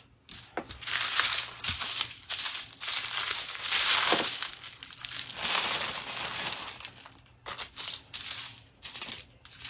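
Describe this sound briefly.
Small plastic packets of diamond painting drills crinkling in irregular bursts as they are handled, gathered up and pushed into a larger plastic bag.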